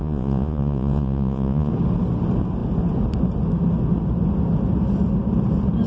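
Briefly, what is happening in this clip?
Steady road and engine drone heard from inside a moving car's cabin, with a constant low hum.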